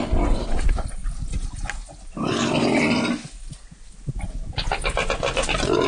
| - Description - |
Group of pigs making noises in their pen, recorded in a rural area.